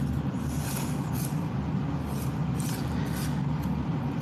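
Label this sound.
nail file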